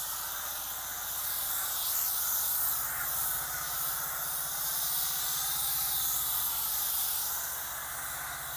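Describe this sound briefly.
Pressure-washer foam cannon spraying thick foam, a steady hiss over the low running hum of the pressure washer.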